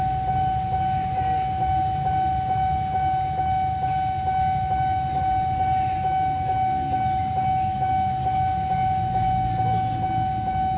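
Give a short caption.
Railway level-crossing warning alarm sounding one unbroken high tone, over a constant low rumble.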